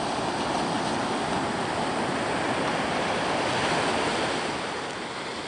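Ocean surf breaking and washing up the shore: a steady rush of water and foam that eases a little about five seconds in.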